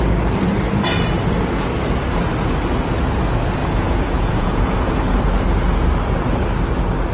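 Wooden spoon stirring mixed vegetables in a frying pan over a steady hiss of cooking, with a single sharp clink about a second in.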